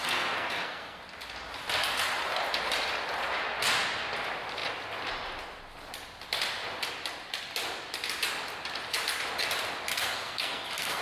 Buntentor, Bremen, Deutschland - bremen, schwankhalle, foyer
Inside the Theatre foyer. The sound of plastic colour folio being rolled, finally a door.
soundmap d - social ambiences and topographic field recordings